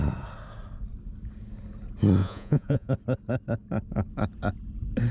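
A man chuckling: a short sigh with falling pitch, then a run of about a dozen quick laugh pulses, about five a second, over a steady low hum.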